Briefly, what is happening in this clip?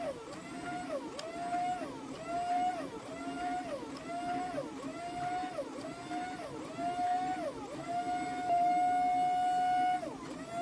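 Hydraulic forging press pressing a red-hot steel billet in repeated strokes.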